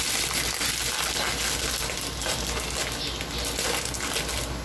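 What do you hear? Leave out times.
Pot of water on a gas stove heating toward the boil, with irregular faint crackling and ticking as small bubbles form.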